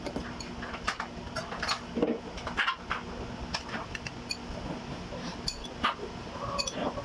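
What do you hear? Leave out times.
Metal spoon clinking and scraping against stainless steel dog bowls as diced cooked vegetables are spooned in.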